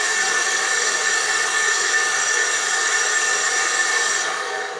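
Metal lathe running, its chuck spinning a metal shaft with a turning tool at the work: a steady whine with hiss. The highest part of the whine falls away about four seconds in, and the sound cuts off suddenly at the end.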